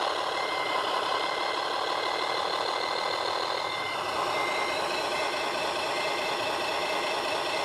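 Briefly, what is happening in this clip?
Engine sound of a remote-controlled model construction vehicle running steadily, with a repeating high beep and a few brief changes in pitch.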